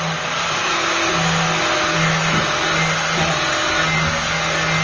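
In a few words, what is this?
angle grinder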